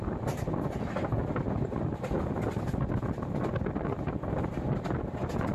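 Passenger train running at speed, heard from an open coach doorway: a steady, loud rumble of wheels on the rails with wind rushing past the microphone.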